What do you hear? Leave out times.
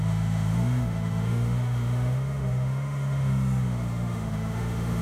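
Lamborghini Aventador's V12 idling steadily, blipped on the throttle.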